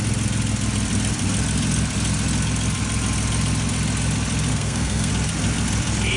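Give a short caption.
Turbocharged 4.1-litre (274 cubic inch) stroker Buick V6 idling steadily, its even note sitting low.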